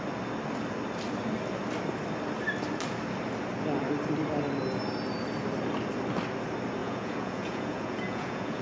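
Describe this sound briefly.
Steady background murmur of indistinct voices and room noise in an ice arena.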